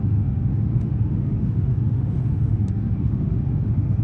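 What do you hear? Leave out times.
Jet airliner cabin noise in cruise flight: the engines and rushing air make a steady low rumble inside the cabin.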